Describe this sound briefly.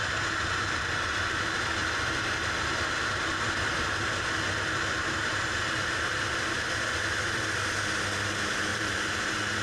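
Turboprop engine and propeller of a PAC Cresco heard from inside the cockpit during a low approach over a grass airstrip: a steady drone and hiss that gradually quietens.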